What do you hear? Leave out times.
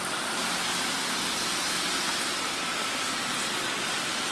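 Steady hiss of rain and city traffic.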